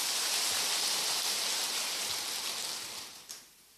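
Audience applause, an even patter of many hands clapping that fades out near the end.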